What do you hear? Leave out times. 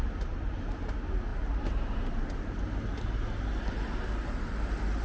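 Road traffic on a busy multi-lane city street: a steady rumble of cars and trucks going by.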